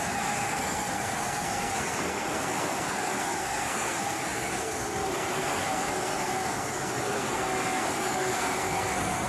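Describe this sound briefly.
Eurostar high-speed train approaching and passing at speed.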